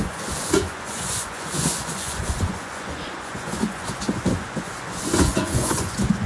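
Cardboard box and packing being handled while a band saw is unboxed: irregular rustling, scraping and light knocks of cardboard and paper.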